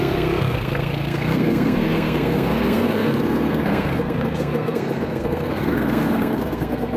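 Dirt bike engine under load on a steep rocky climb, its pitch rising and falling as the throttle is worked.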